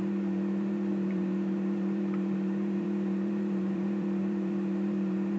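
Steady electrical hum: a few low tones held unchanged over a faint hiss.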